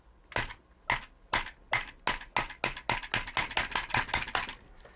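Fingers rapping on the plastic shell of a TOMY FlipBot toy robot, about sixteen sharp knocks that come faster and closer together, to jar its gummed-up, oxidized motor brushes into making contact and turning.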